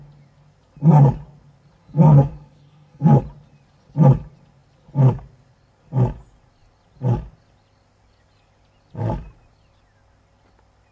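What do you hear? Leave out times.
Lioness roaring a full bout.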